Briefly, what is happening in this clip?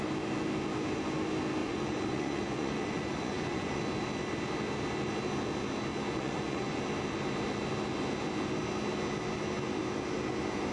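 Steady cabin noise of a Boeing 747-400 airliner under way: an even rush of jet engine and airflow noise with a few constant low hums and a faint high whine, unchanging throughout.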